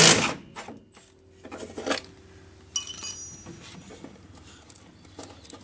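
Impact wrench hammering in a short, loud burst on a bolt that shears off, then scattered clicks and knocks of metal parts and a brief bright metallic ring about three seconds in.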